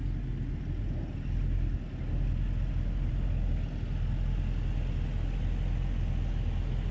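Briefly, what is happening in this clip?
Range Rover Sport engine running at low revs as the SUV crawls in 4WD low range over a sand berm and down its face.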